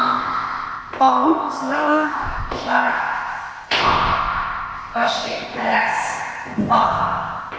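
A woman's voice sounding out the rhythm of the dance in short wordless syllables, over thuds of dance steps and stamps on the studio floor, the sharpest about four seconds in.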